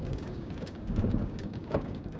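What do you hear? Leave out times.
Thunderstorm: steady heavy rain.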